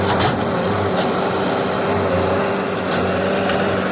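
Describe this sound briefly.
CASE backhoe loader's diesel engine running loud and steady under work.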